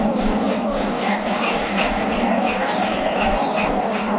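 Steady chorus of insects, a continuous high-pitched buzz with dense flickering chirps, over a low steady hum.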